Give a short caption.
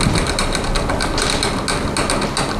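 Chipmunk making many rapid, irregular small clicks and crunches in its cage.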